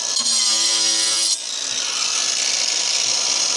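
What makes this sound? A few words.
angle grinder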